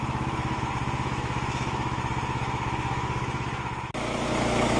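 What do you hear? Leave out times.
Small gasoline engine of a Woodland Mills portable bandsaw mill running steadily under load as the band blade saws through a log.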